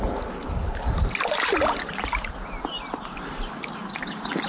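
Water splashing and sloshing as a hooked fish thrashes at the surface close to the bank, with scattered sharp splashes and a louder splash at the very end.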